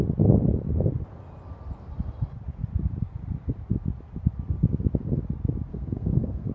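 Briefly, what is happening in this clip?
Wind gusting across the microphone and through the trees, a rough low rumble that swells and eases, with a few faint bird chirps.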